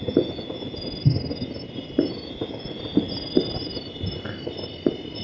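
Distant gunshots and firecrackers going off in irregular dull pops, roughly one or two a second, over a steady chorus of crickets chirping.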